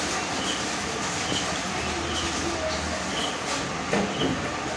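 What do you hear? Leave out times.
Close-up eating sounds, a few short mouth smacks and clicks as rice and okra are eaten by hand from a steel plate, over a steady background hum and hiss.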